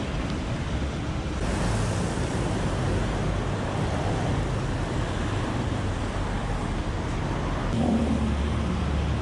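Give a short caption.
Steady rush of road traffic and wind noise heard from a moving bicycle, with cars passing close alongside.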